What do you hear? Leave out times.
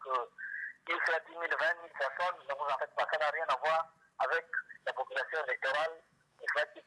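A caller's voice over a telephone line, thin and narrow-sounding, speaking in phrases separated by short pauses.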